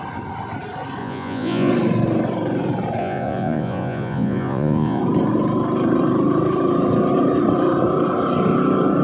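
Engine and road noise of a vehicle driving along a road, heard from on board. Through the second half a whine climbs slowly in pitch as the vehicle gathers speed.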